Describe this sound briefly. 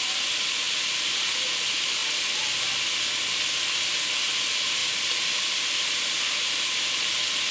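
Sliced carrots and celery sautéing in hot olive oil in an enameled cast-iron pot: a steady, even sizzle.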